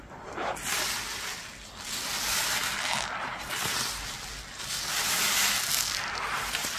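A sponge loaded with thick Fabuloso and dish-soap lather being squeezed and worked, a wet sudsy hiss that swells and eases several times.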